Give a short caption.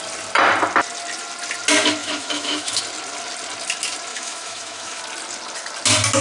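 Tomato, pepper and onion sauce simmering and sizzling in a frying pan, with a steady hiss. Over it come sharp clatters and knocks against the pan in several clusters, from a utensil stirring and tapping.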